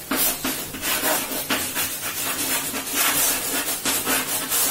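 Chalk scratching and tapping on a blackboard as a word is written by hand, in an uneven run of short strokes.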